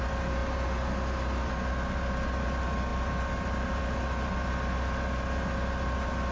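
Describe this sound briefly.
A U650 tractor's diesel engine running steadily under load while pulling a seed planter, heard from inside the cab. Steady whining tones sit over the low engine drone.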